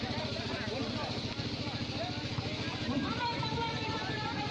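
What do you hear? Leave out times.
An engine running steadily, with an even, rapid pulse, under a crowd's chatter.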